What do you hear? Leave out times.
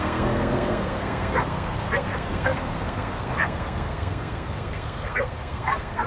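Recorded city ambience.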